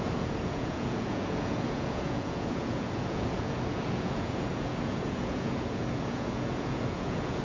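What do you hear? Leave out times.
Beam saw machinery running steadily: an even, loud rushing noise with a faint low hum, unchanged throughout.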